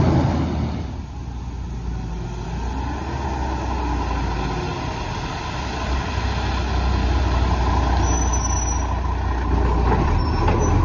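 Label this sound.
garbage truck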